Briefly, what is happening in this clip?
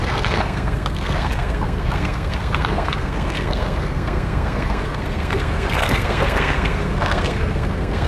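Water lapping and trickling in small irregular splashes over a low steady rumble from a passing ship.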